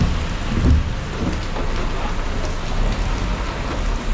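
Rain pattering steadily on a car's bonnet and the GoPro housing mounted on it, over a low rumble from the moving car, with two stronger low rumbling surges near the start, the louder about a second in.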